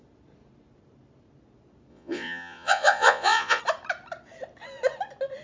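A girl laughing in a run of quick, high giggles that starts about two seconds in and lasts about three seconds.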